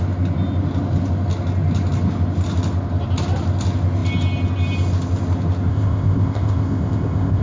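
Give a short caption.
Bangladesh Railway Class 2900 diesel-electric locomotive approaching slowly, its diesel engine humming steadily and growing louder as it nears.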